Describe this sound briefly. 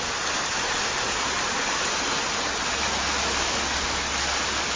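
A small waterfall, a thin stream of water falling down a rock face and splashing onto stones, making a steady hiss of falling water.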